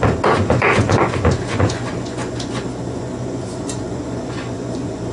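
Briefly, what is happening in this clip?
Chef's knife chopping fresh rosemary leaves on a wooden cutting board.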